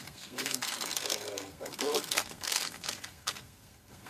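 Clear plastic packaging crinkling and rustling in bursts as a bagged children's garment is handled, with a voice speaking briefly in the middle.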